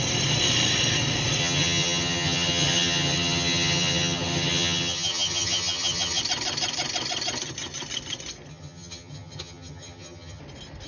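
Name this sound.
metal lathe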